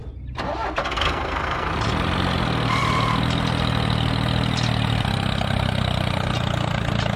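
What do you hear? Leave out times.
Tractor engine running at a steady idle just after starting.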